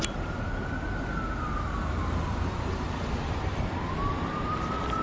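An emergency-vehicle siren wailing, rising and falling slowly: it peaks about a second in, sinks, and climbs again near the end. Steady low street noise runs underneath.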